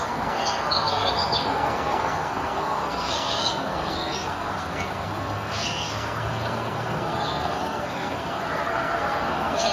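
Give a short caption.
Many birds chattering at sunrise: short chirps and whistles scattered all through, over a steady background noise.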